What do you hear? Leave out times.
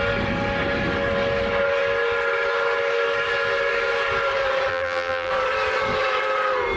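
Pere Marquette 1225, a 2-8-4 steam locomotive, blowing its steam whistle for a road crossing: a long blast of several notes sounding together that sags in pitch, two short toots.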